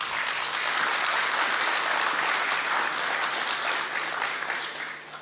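An audience applauding in a hall, starting right away and fading out over the last second or so.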